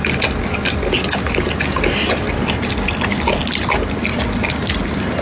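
Labrador retriever eating wet rice porridge from a bowl: faint, irregular wet smacking and lapping clicks, with one sharper click about three and a half seconds in.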